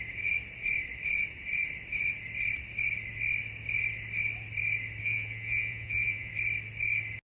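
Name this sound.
cricket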